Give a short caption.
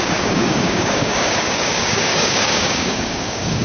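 Ocean surf washing onto the beach in a steady wash of breaking waves, with wind buffeting the microphone.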